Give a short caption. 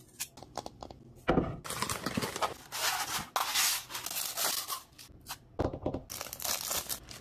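Packaging being handled: plastic wrap crinkling and tearing, and items scraping and squeaking out of cardboard and foam, in irregular bursts.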